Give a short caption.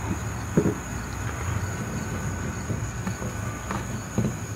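Small baby potatoes knocking against one another and against a glass bowl as a hand picks them out.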